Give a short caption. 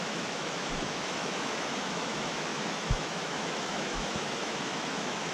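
Fast mountain creek rushing over rocks, a steady even rush of water, with a few soft low thumps.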